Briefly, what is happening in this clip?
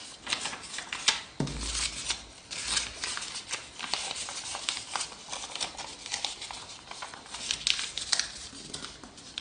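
A sheet of A4 paper being folded by hand: irregular rustling and sliding, with short sharp swipes as fingers press the creases flat.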